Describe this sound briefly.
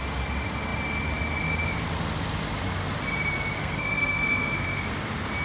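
Steady low rumble of vehicle noise.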